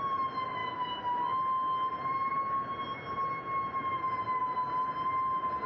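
Humpback whale feeding call: one long, steady tone with overtones, wavering slightly in pitch, over a steady hiss. Near the end a second, lower call begins and rises slightly.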